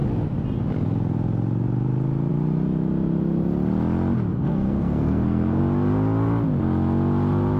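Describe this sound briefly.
QJMotor SRV400 V-twin motorcycle engine heard from on board while riding.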